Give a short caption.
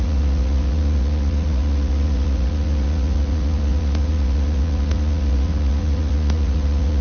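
Steady electrical buzz with hiss on the audio track of a silent 8mm film transfer: a heavy low hum with a stack of steady overtones above it, unchanging throughout, and a few faint ticks. It is noise from the transfer, not sound from the scene.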